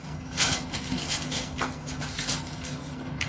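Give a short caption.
Mukbang eating sounds: scattered wet clicks and smacks of a child chewing and handling fries and a wrapped chicken sandwich, over a low steady hum.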